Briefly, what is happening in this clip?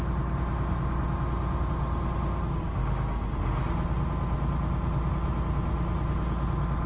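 Hyundai compact excavator's diesel engine running steadily.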